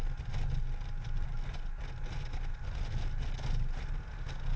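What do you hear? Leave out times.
Honda Gold Wing GL1800 motorcycle cruising steadily on the highway, heard from a camera mounted on the bike: a steady low rumble of wind buffeting the microphone over the engine's drone.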